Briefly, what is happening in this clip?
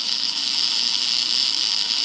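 MIG welding arc sizzling steadily as a bead is laid.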